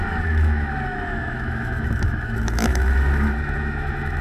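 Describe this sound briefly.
Rotax Max 125cc two-stroke kart engine heard onboard.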